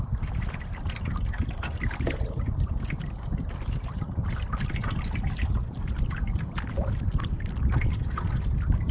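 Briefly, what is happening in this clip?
Small choppy waves lapping and trickling against a moving canoe, with many small irregular splashes over a steady low rumble.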